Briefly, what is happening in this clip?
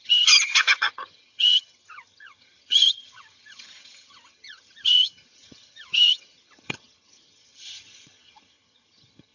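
Grey francolin calling.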